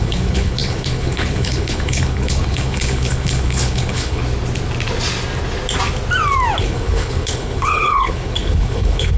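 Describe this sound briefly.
Kitten eating wet food from a ceramic bowl, with small wet clicks of lapping and chewing and the plastic spoon knocking against the bowl.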